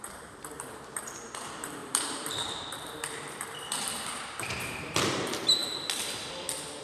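Plastic 40+ table tennis balls clicking in a fast rally as they are struck by rackets and bounce on the tables, in irregular sharp knocks. Short high squeaks run among them.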